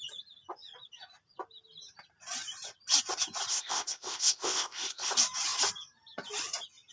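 Hand sprayer spraying liquid onto melon seedlings: quick, repeated bursts of hiss, a rapid run starting about two seconds in, then two short bursts near the end. Faint high chirps and light clicks come before the spraying.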